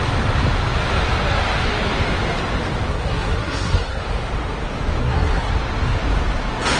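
Steady low rumble of vehicle traffic, with a brief faint high squeal about four seconds in and a sudden hiss near the end.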